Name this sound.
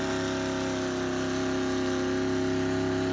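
truck engine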